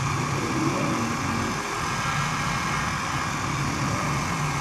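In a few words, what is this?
hair dryer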